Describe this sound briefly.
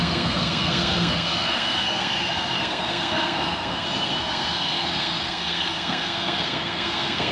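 CP freight train passing at a distance.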